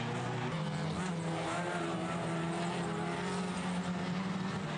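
Engines of several street banger race cars running at once around the track, a steady loud drone whose pitch rises and falls as drivers rev and lift off.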